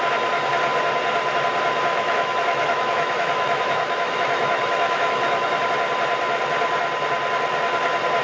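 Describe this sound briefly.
Colchester Master 1200 lathe running with its power cross feed (X-axis) engaged: a steady, even mechanical whine over a hum.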